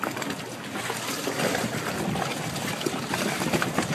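Water splashing and trickling in an uneven, continuous wash.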